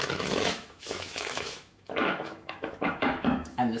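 A deck of tarot cards being shuffled by hand: two runs of papery riffling, each about two seconds long, the second with several sharp clicks as the cards knock together.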